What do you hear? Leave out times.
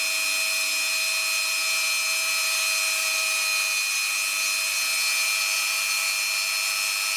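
Rotary tool mounted as the spindle of a mostly 3D-printed CNC router, running with a steady high-pitched whine as its bit mills an outline into green foam board.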